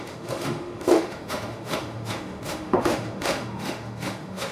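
Chef's knife chopping sliced leek on a wooden cutting board: a steady run of quick chops, about three a second, each a short knock of the blade through the leek onto the wood.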